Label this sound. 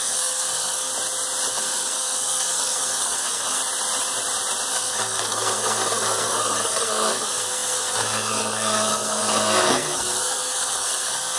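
electric drill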